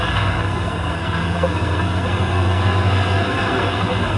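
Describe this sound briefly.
Toyota Land Cruiser on the move, its engine drone and road noise running steadily, with small swells in level.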